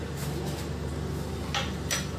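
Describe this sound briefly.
A few light clicks and knocks of kitchen utensils and dishes being handled, over a steady low hum.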